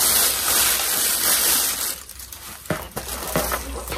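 A thin plastic shopping bag rustling and crinkling loudly for about two seconds as a boxed doll is pulled out of it, then a few light knocks of the cardboard box being handled.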